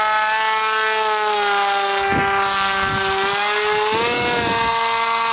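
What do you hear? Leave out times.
Powered paraglider trike's engine and propeller droning steadily overhead, the pitch sagging and rising slightly.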